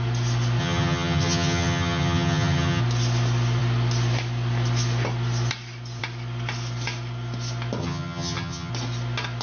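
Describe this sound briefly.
A steady, loud electric motor hum, with clicks and scrapes as investment plaster is stirred with a spatula in a rubber mixing bowl.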